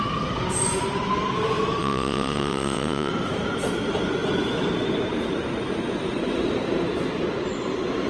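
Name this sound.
subway train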